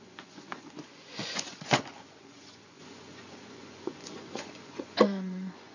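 Gift boxes and packaging being handled: scattered light clicks and taps and a brief rustle, then a sharper knock about five seconds in, followed by a short low tone.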